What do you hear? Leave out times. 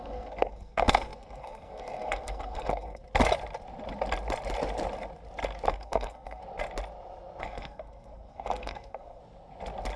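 Mountain bike ridden fast over wooden ramps and packed dirt.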